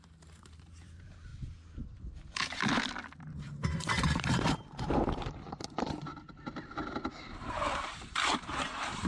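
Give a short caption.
Irregular knocks and scrapes.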